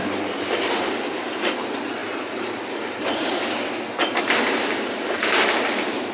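Freight train's boxcars rolling past: steady wheel-on-rail rumble with sharp clicks as wheels cross rail joints, and surges of high-pitched wheel screech about three and a half to five and a half seconds in.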